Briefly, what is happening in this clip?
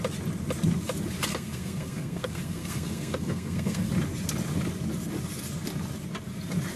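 Road noise inside a car driving on an unpaved dirt road: a steady low rumble with scattered small clicks and knocks from the tyres and body over the rough surface.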